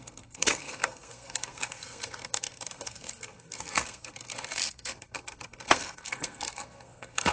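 Clear plastic blister tray being handled and worked out of its box, giving irregular crackles and clicks with a few louder snaps, about half a second in and again near the end.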